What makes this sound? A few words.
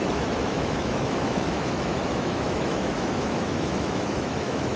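stream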